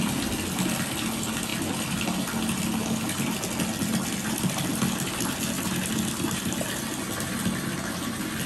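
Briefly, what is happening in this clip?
Steady rush of running water pouring into a fish pond.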